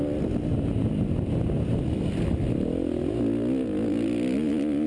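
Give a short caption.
Motocross bike engine heard on board at race pace, loud throughout, its pitch climbing and dropping again and again as the rider revs up and backs off through the track sections.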